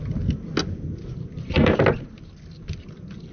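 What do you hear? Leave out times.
Fishing gear being handled in a small metal boat: a couple of single clicks.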